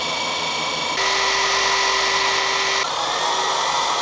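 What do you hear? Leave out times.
Electric drill and lathe running while a small metal flywheel is polished.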